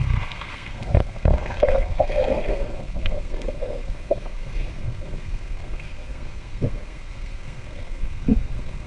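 Underwater sound picked up by a camera submerged in a river: a muffled low rumbling and gurgling of moving water, with scattered sharp knocks.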